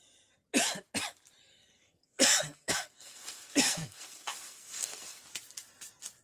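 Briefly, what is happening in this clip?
A man coughing hard in about five separate fits, choking on the dust of the dry straw chaff he has been scooping.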